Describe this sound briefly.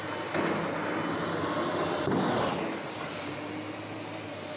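Tracked excavators' diesel engines running steadily under load while they break up a concrete canopy.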